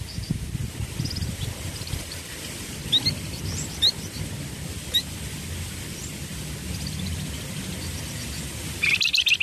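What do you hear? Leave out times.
A flamboyan songbird singing.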